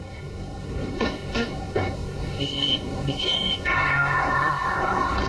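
A doorbell chime rings, several bright tones sounding together and hanging on, with a sharp latch click near the end. Before it come a few sharp taps and two short, high whistled notes.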